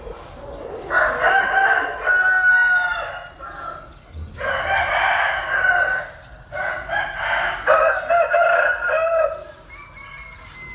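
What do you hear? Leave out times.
Roosters crowing, several long crows in a row and another later, with shorter clucking calls between them.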